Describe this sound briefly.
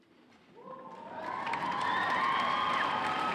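Audience applauding and cheering.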